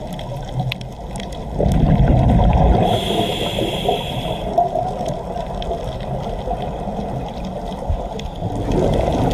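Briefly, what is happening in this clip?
Scuba diver breathing through a regulator underwater.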